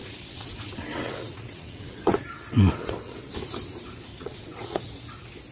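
Steady high-pitched chirring of forest insects, with a few soft knocks and thumps; the loudest thump comes about two and a half seconds in.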